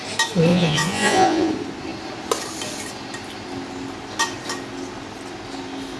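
Metal spoon clinking and scraping against a stainless steel basin of rice, a handful of separate sharp clinks spaced a second or more apart. A short murmured voice sound comes about half a second in.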